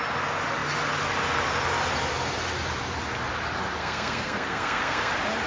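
Road traffic going by: steady noise of passing cars, with a vehicle's low engine hum that comes up about half a second in and fades after a few seconds.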